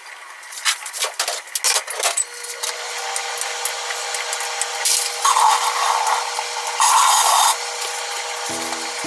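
Food prep on a wooden cutting board: a few short clicks and knocks as things are handled, then two scraping strokes, each about half a second long and about a second and a half apart, worked along an eggplant.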